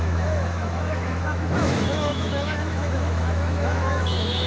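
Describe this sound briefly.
Crowd chatter over the steady low drone of a CAT excavator's diesel engine running during demolition, with a few sharp knocks.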